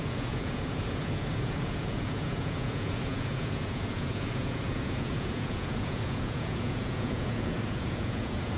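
Hot air balloon's propane burner firing in one long, loud, steady blast, heating the envelope for lift-off.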